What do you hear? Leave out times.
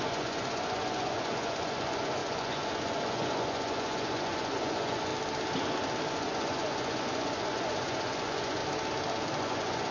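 GM-550 straight-line folder-gluer running at speed: a steady, loud mechanical clatter of its belts and rollers, with a faint hum running through it.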